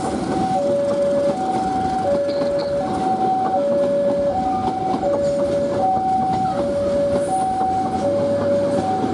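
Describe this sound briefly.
A passenger train hauled by a CC 201 diesel locomotive rolls past with a steady rumble and clatter of coach wheels on the rails.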